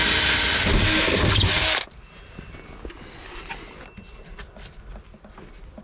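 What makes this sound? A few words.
drill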